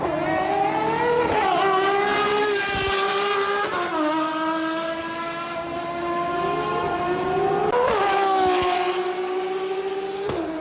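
Ferrari FXX-K Evo's V12 racing engine at speed on track, its note climbing and dropping several times as it works up and down the gears. It is loudest as the car passes about eight seconds in. About eleven seconds in the sound cuts off briefly, and another stretch of the engine with a slowly rising note follows.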